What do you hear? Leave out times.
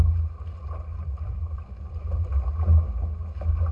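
Small trimaran sailing at speed: water rushing and splashing past the bows, with irregular slaps from the hulls hitting chop, over a steady rumble of wind on the microphone.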